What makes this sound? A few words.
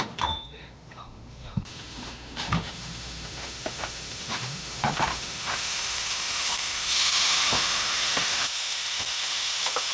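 chopping, frying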